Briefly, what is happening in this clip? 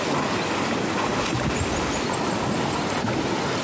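Shallow river water running steadily, with splashing in the water farther off and a few sharp ticks.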